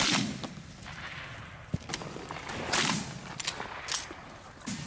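Two loud shotgun blasts about two and a half seconds apart, each trailing off in an echo, with a few fainter sharp pops between them: hunters shooting at mallards flying over the decoys.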